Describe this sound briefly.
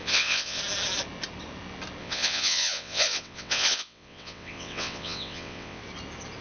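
A few short bursts of metal clinking and scraping as nuts are worked down threaded rods to seat a shaft bearing over a spring-loaded mechanical shaft seal.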